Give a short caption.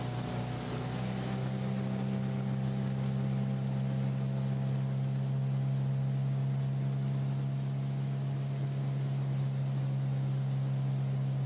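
Outboard motor of a coaching launch running steadily at cruising speed alongside a rowing eight.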